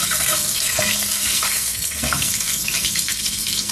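Panch phoron and dry red chillies sizzling in hot oil in a steel wok, stirred with a spatula: the tempering stage of the dish.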